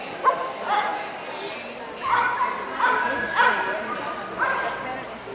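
A dog barking, four short yipping barks spaced under a second apart in the second half, with one sharp yelp about half a second in.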